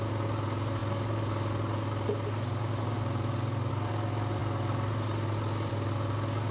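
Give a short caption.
A steady, unbroken low machine drone, like a motor running continuously at constant speed, with a faint click or two.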